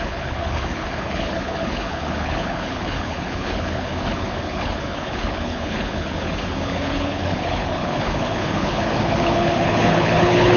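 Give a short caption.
Diesel trucks pulling up a steep hairpin climb, their engine notes gliding up and down.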